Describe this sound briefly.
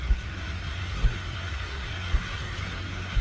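Motorboat engine running at a steady speed underway, with wind on the microphone.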